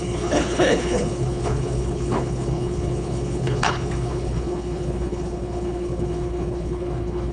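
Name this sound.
table saw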